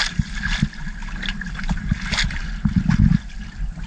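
Water splashing and dripping off a wet gill net as it is hauled over the side of a small boat, with a few short washes of water and scattered low knocks, the thickest cluster about three seconds in.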